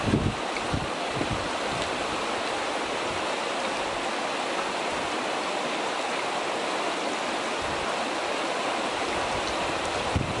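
Shallow stream water running steadily over a pebble bed, an even rushing hiss. There are a few low rumbles of wind on the microphone in the first second or so and again near the end.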